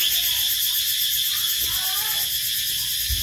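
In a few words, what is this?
insects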